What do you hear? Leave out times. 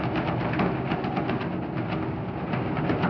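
Waste plastic dust remover (fatka) machine running loudly, with a dense, rapid rattling of plastic film being thrown about inside its drum as waste plastic is fed in.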